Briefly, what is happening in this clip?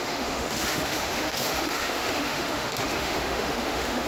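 Shallow river water running steadily, with a few faint short clicks.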